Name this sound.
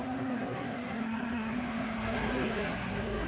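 lawn mower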